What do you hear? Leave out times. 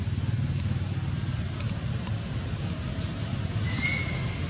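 A small engine running steadily with a low, even throb.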